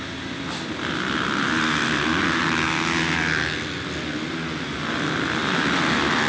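Motocross bikes accelerating hard away from the start gate, engines revving at high throttle, getting louder near the end.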